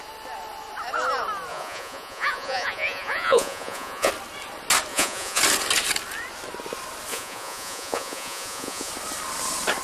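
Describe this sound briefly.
Outdoor voices calling out, unclear and off-microphone.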